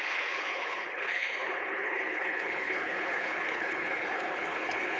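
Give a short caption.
Lionel O-gauge GE hybrid diesel locomotive model running on three-rail track, a steady loud whirring rush of its motors and wheels rolling on the rails.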